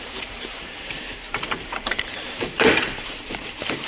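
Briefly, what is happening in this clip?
Wrench and ratchet working the bolts of a snowmobile's rear hitch and bumper: scattered small metal clicks and rubbing, broken by about five sharp knocks spread through.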